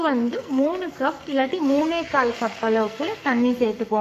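A woman talking without pause over rice faintly sizzling as it is stirred with a wooden spatula in a hot pan.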